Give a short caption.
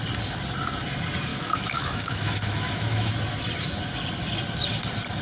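Sugar cane being bitten and chewed, giving scattered sharp cracks and crunches over a steady low rumble, with a few short high chirps.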